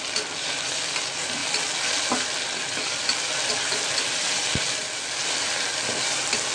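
Shallots, green chillies and ginger-garlic paste sizzling in hot sesame oil in an aluminium pressure cooker, stirred with a steel ladle. The frying makes a steady hiss, with light clicks of the ladle against the pot.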